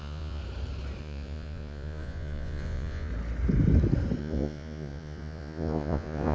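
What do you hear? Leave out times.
A vehicle driving on a rough mountain road: a steady low rumble of engine and road noise.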